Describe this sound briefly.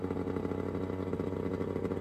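Johnson 9.9 two-stroke outboard running on a stand with a freshly rebuilt carburetor while its air mixture is fine-tuned.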